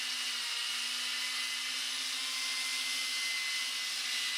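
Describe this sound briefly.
Corded electric drill running steadily with a constant motor whine, spinning a foam compounding pad with rubbing compound against a plastic headlight lens to buff out the cloudy haze.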